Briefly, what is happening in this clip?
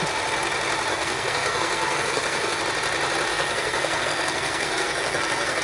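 Singer Tradition sewing machine stitching fabric at a steady, even speed.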